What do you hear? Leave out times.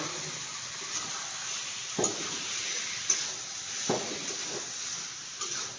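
A steady hiss with scattered clinks and knocks of kitchen pots and utensils.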